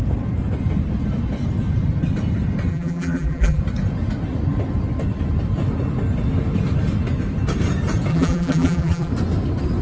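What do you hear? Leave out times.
Empty intermodal well cars of a CSX freight train rolling past: a steady rumble of steel wheels on rail, broken by scattered clicks and clanks.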